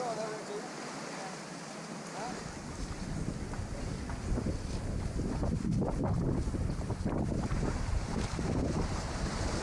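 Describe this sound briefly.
Wind buffeting the camera microphone over small waves lapping at the shoreline.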